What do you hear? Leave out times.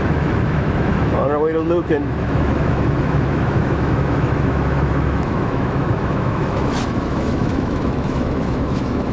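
Diesel van engine and road noise heard from inside the cab, a steady drone while cruising in fifth gear.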